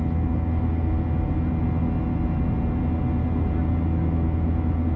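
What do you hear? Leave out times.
Steady cabin drone of a Boeing 737-800 heard from a seat in the front of the cabin: a loud low hum from its CFM56 engines and the airflow, with several steady whining tones above it and a slow beat in the lower hum.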